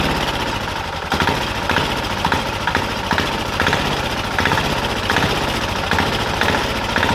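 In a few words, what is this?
diesel engine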